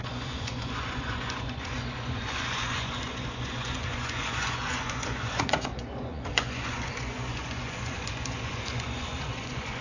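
Model tram running on a diorama's track: a faint small-motor whir with light clicking of wheels on the rails. A few sharper clicks come about five and a half seconds in.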